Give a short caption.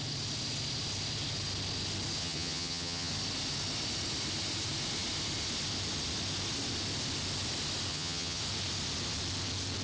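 Diesel locomotives hauling a double-stack intermodal freight train, approaching and passing.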